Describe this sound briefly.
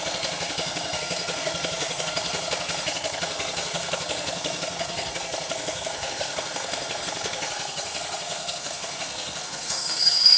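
Model live-steam traction engine running on steam for the first time, its engine ticking over with a fast, even beat.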